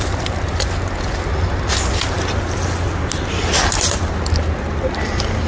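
A few short, sharp snaps over a steady low rumble, the loudest a quick cluster of three about three and a half seconds in.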